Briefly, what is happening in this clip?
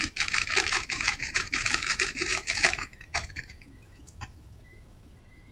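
Crinkling of a plastic-foil garam masala packet as it is squeezed and shaken empty over a cooking pot.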